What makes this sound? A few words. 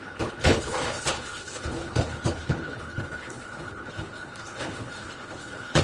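water tap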